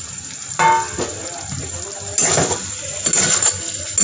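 A spatula stirring and scraping drumstick and potato masala around a steel kadai as it fries, with a light sizzle. After a quiet start come three strokes about a second apart.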